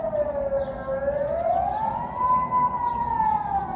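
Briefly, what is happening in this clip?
Outdoor civil-defence warning siren sounding a test alarm.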